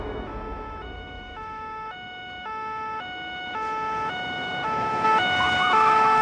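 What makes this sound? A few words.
police siren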